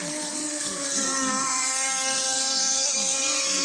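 Nitro RC racing boats' small two-stroke glow engines running at high revs as the boats plane past: a steady high-pitched whine with a second engine's lower pitch wavering up and down underneath.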